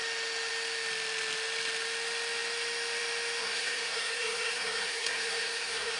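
Corded electric jigsaw running at a steady speed, its blade cutting through 3/4-inch PVC pipe: a steady motor whine over the rasp of the blade. Just before the end the trigger is let go and the whine starts to fall in pitch as the motor spins down.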